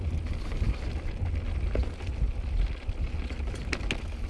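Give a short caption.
Calibre Bossnut mountain bike rolling along a dirt singletrack: steady low wind noise on the camera's microphone over tyre noise, with scattered small clicks and rattles from the bike on the rough ground.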